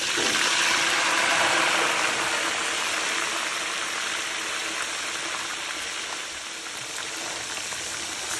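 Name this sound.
frying oil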